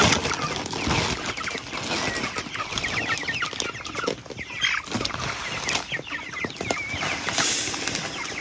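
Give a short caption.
A flock of young white broiler-type chickens clucking and chattering continuously, louder in spells.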